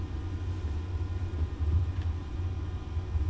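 Steady low rumble of background noise, with no change or distinct events through the pause.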